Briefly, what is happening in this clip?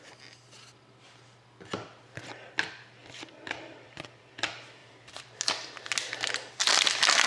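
Hockey trading cards being handled: scattered light taps and slides of cards on a table.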